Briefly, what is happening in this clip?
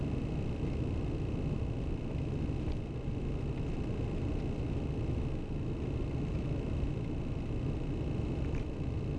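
Steady cabin noise of a Beechcraft King Air 200's twin turboprop engines on final approach: a constant deep rumble with a steady high whine over it.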